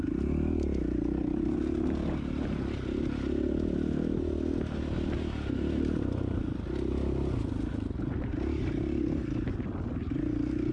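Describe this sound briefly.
Dirt bike engine running under constantly changing throttle while riding a rough trail, with scraping and clattering over it.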